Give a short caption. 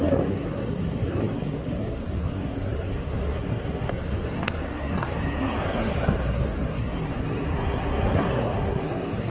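Road traffic passing on the adjacent street.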